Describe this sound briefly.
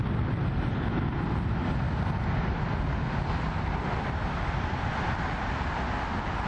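Boeing 757's twin turbofan engines at takeoff thrust: a loud, steady jet roar as the airliner rolls down the runway and climbs away.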